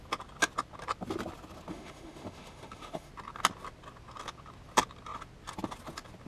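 Scattered small clicks and plastic rattles as hands handle a fog light wiring harness and fit its relay under the hood, with one sharper click about five seconds in.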